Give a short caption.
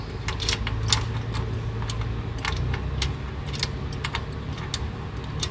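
Light, irregular metal clicks of valve lifters being fitted by hand into the cylinder head of a RAM 1500's 4.7-litre V8, over a steady low hum.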